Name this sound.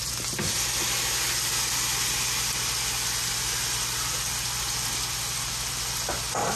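frying pan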